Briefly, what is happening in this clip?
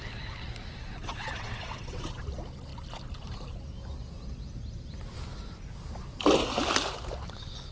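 Hooked northern pike thrashing and splashing at the water's surface as it is reeled in beside the boat.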